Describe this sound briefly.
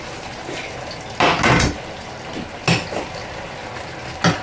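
Kitchen utensils knocking and clinking against cookware: about six separate sharp clinks spread out.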